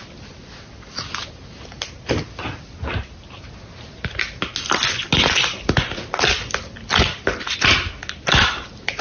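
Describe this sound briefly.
Sticky slime being stretched, squeezed and pressed by hand, giving wet clicking and popping crackles.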